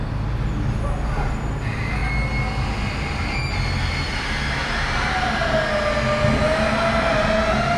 Morning dustmen, Smíchov
Scary sounds woke me up in the morning